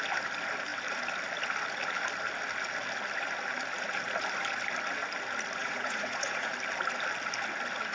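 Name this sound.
running water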